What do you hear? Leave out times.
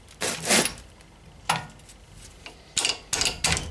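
Metal tools clinking and a socket wrench working as a 19 mm brake caliper carrier bolt is loosened and turned out by hand. Scattered sharp clicks and knocks.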